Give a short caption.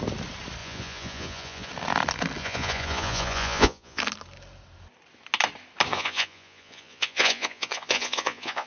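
A car tyre rolling slowly over objects on pavement and crushing them.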